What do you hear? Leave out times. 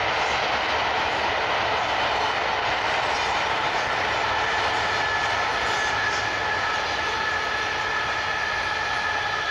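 Freightliner Class 66 diesel locomotive, its two-stroke EMD V12 working under power, hauling a train of freight wagons past.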